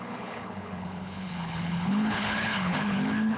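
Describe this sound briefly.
Mercedes-Benz 190 (W201) rally car approaching and passing close at speed on a snowy stage, the engine loud and shifting pitch a couple of times, with a hiss of tyres and thrown snow.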